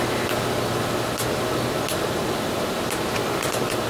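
Pages of a cardstock paper pad flipped one at a time, each page snapping free of the thumb with a short, sharp tick; about eight ticks at uneven intervals, several in quick succession near the end.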